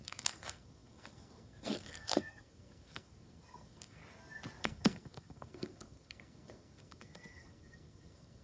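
Blue slime being squeezed, stretched and pressed by hand on a desk: scattered soft squelches and clicks, busiest in the first six seconds and sparser after.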